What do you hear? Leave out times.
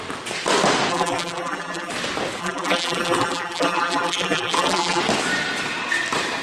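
Tennis balls being struck by rackets and bouncing on hard indoor courts: irregular sharp pops that echo in the hall.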